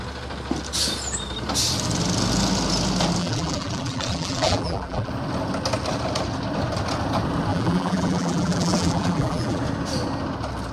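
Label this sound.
garbage truck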